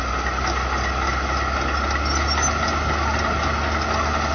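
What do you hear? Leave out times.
Komatsu crawler bulldozer's diesel engine running steadily under load as the dozer pushes a pile of gravel with its blade.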